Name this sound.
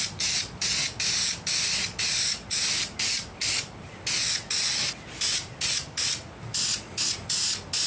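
spray paint can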